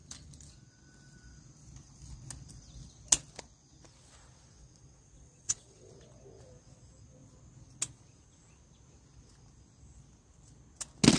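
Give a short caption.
A string of sharp, separate clicks and snaps at irregular intervals.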